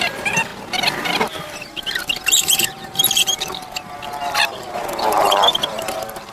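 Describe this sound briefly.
A plastic 3x3 Rubik's cube being turned quickly by hand: clusters of light clicking and clacking as the layers snap round, with short pauses between runs of turns.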